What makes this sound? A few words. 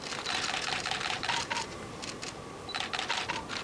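camera shutter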